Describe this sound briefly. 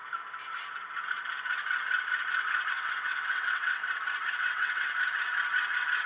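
HO scale model of a GE U25C diesel locomotive running with its TCS WOWsound decoder, the recorded diesel engine sound coming thin from the model's small speaker over the rattle of the wheels on the track.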